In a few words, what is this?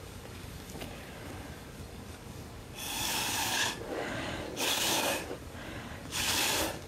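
straw blowing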